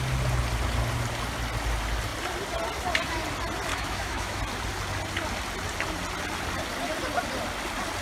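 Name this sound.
stream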